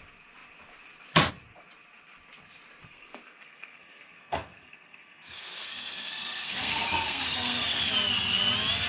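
Handheld power drill driving a screw up into the microwave's mounting: its motor whines for about five seconds, the pitch sagging as the screw bites and then recovering, and stops suddenly. A few sharp knocks come before it, the loudest about a second in.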